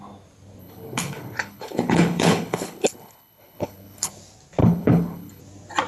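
A metal spoon clinking and scraping against a ceramic mug as milk powder is stirred into hot water, in several irregular bursts of sharp knocks, loudest a little over one and a half seconds in.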